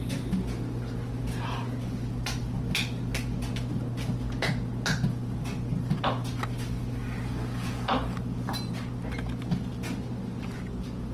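Baby's hands patting and slapping the top of a wooden TV stand: sharp, irregular taps, about a dozen, over a steady low hum.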